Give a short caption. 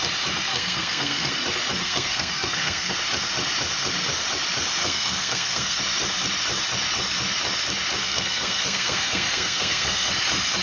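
HIGHTEX 71008 heavy-duty pattern tacking machine running steadily as it sews a zigzag bar-tack through a thick rope, a fast run of needle strokes under a steady hiss.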